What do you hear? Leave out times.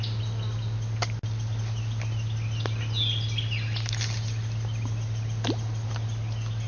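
Songbirds chirping and singing, with many short whistled notes and a few repeated swooping calls, over a steady low hum.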